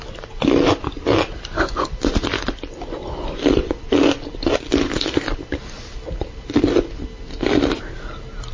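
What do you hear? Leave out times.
Whole pickled cucumbers bitten and chewed close to the microphone: a run of irregular, crisp, wet crunches with short pauses between bites.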